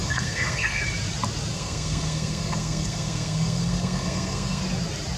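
Low, steady engine hum, like a motor vehicle running nearby, with a few short high chirps in the first second and a half.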